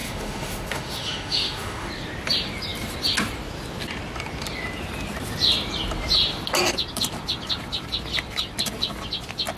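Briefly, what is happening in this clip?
Scattered small metal clicks and taps from aluminium parts and bolts being handled and fitted on a lathe cross slide, with short runs of quick ticking.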